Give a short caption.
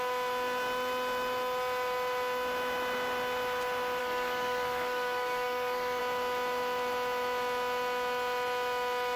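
Bixler v1.1 RC glider's electric motor and propeller running steadily under power in a climb: a loud, steady buzzing whine over rushing air, its pitch sagging very slightly.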